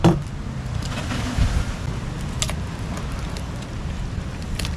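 Steady low wind and surf noise, with a few sharp clicks or knocks, the loudest two right at the start.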